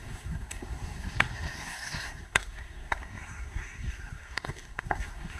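Hockey sticks cracking against the puck and the ice, sharp clacks several times with the loudest about two and a half seconds in, over skate blades scraping the ice and a low wind rumble on the microphone.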